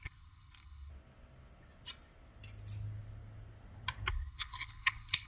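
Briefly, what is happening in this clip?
Paper being handled and folded by hand: a few faint isolated crackles.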